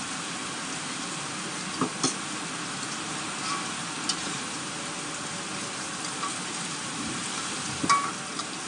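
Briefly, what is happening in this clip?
Heavy rain pouring down steadily, a constant hiss. A few knocks and clatters sound over it.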